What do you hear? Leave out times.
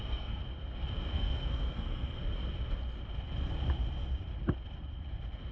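Wind buffeting the action camera's microphone while wing foiling in a strong breeze: a steady low rumbling rush, with a thin high whistle held at one pitch throughout.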